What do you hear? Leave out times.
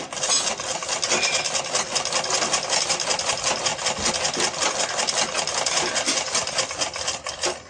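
Domestic sewing machine stitching a seam through cotton cloth.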